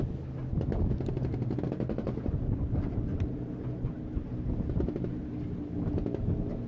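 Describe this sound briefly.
Choppy water slapping against a small boat's hull in quick rattling bursts, over a steady low hum.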